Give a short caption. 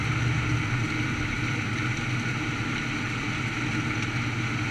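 Heavy diesel machinery running steadily: a wheel loader's engine up close, with a Bandit Beast 3680 horizontal grinder chewing sawmill offcuts into chips.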